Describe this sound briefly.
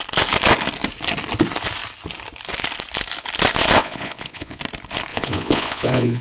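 Foil trading-card pack wrappers being torn open and crinkled by hand.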